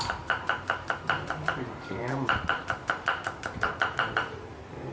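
A cleaver chopping garlic cloves on a thick round wooden chopping board: quick, regular knocks about five a second, with a short break about one and a half seconds in, stopping about four seconds in.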